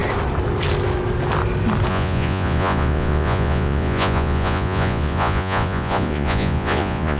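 Footsteps and scattered knocks of a handheld camera while walking, irregularly spaced, over a steady low wind rumble on the microphone.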